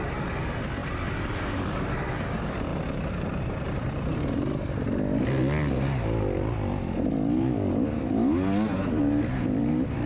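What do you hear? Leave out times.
Enduro motorcycle engine heard up close from the rider's own bike, its pitch rising and falling over and over as the throttle is worked and gears are changed on a rough dirt track.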